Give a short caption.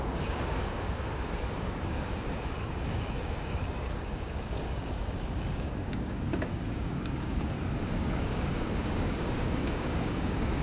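Steady road-traffic noise mixed with wind noise on the microphone.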